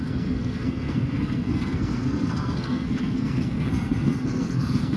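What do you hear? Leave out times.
Freight train of empty steel bulkhead flatcars rolling past close by: a steady low rumble of steel wheels on rail, with repeated clicks of the wheels over the rail joints.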